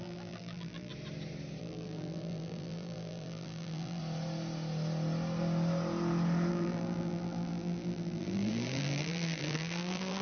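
Off-road SUV engine running steadily, then revving up sharply about seven and a half seconds in, while the vehicle spins its wheels in mud doing donuts. A loud rushing hiss joins the revs near the end.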